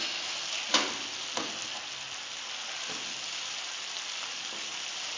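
Chopped leafy greens sizzling in a frying pan as a steady hiss. Two light knocks about a second and one and a half seconds in come from the wooden spoon stirring against the pan.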